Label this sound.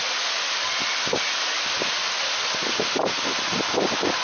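level crossing bell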